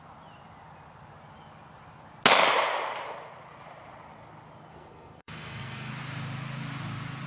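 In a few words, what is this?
handgun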